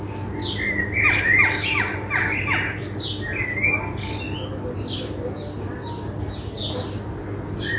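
Small songbirds chirping and calling: many short high chirps, with a quick run of falling notes a second or two in, over a steady low background rumble. A low bump sounds near the end.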